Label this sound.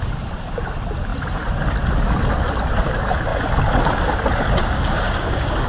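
thunder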